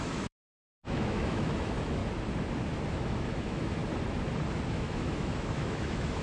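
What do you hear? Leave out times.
Small waterfall pouring over rocks into a mountain stream.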